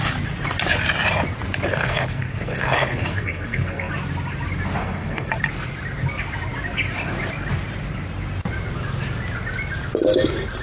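A metal spoon scraping and tapping moist spice paste onto a ceramic plate in short clicks. About ten seconds in, a loud metallic clank with a brief ring as a wok is set down on a clay charcoal stove, then a smaller knock.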